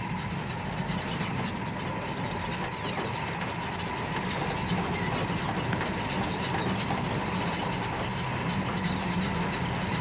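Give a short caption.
Small 1922-built steam tank locomotive running on the track: a steady low rumble with a hiss of steam and fine ticking over it.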